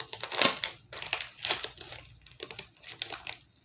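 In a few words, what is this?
candy wrapper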